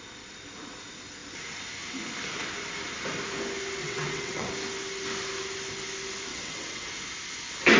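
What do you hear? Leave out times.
Woodworking workshop machinery.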